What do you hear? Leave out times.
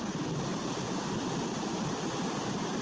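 Ocean surf breaking on a beach: a steady, unbroken roar of waves.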